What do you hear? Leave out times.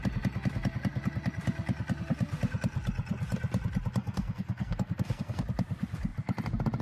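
Small gas engine on a homemade mini vehicle, chugging at a slow, even beat.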